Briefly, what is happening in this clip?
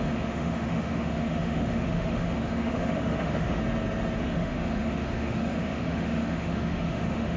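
Steady drone and hiss of a helicopter heard from inside its cabin, a constant engine-and-rotor hum with no breaks.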